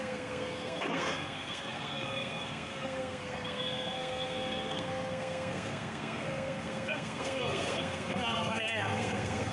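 JCB 3DX backhoe loader running while it works its backhoe arm on a garbage heap, with a steady whine over the engine and a loud clank about half a second in. A voice is heard briefly near the end.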